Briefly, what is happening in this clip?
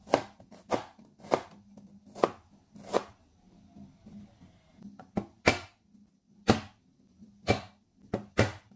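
A Chinese cleaver knocks on a wooden chopping board, cutting garlic cloves and ginger in irregular strokes, some sharp and loud.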